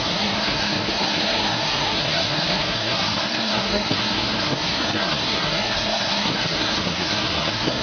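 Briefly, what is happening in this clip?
Marine travel lift's engine running steadily as it hoists a boat in its slings.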